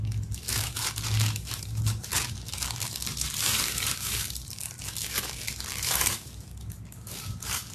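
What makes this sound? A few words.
plastic packaging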